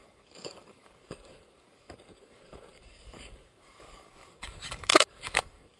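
Footsteps crunching through dry grass and brush, twigs and stems crackling and scraping irregularly, with a few louder, sharper crunches about five to five and a half seconds in.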